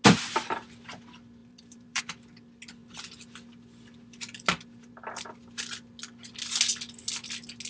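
Baseball card pack wrapper being handled and ripped open, crinkling and tearing, with loose cards shuffled in the hands. A sharp knock about half a second in and a smaller one around four and a half seconds in; the crinkling thickens in the last two seconds.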